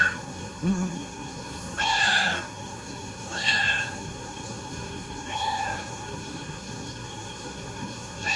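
A tortoiseshell cat meowing repeatedly: five short, high calls spaced about one to three seconds apart, each rising slightly and then dropping at the end.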